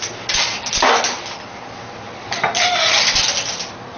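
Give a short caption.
Small wooden toy pieces clattering and rattling against each other and a plastic tray as a child handles them, in irregular bursts with quieter gaps between.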